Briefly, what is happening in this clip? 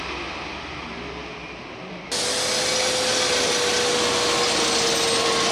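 Turbocharged pro stock diesel pulling truck at full throttle under the load of a pulling sled, its engine note wavering as it hooks and hops.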